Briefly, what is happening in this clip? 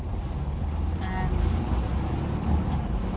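Steady low rumble of a truck's engine and tyres on the road, heard from inside the cab while driving.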